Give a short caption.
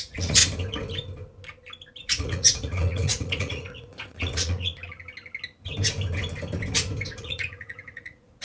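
A pair of budgerigars chattering.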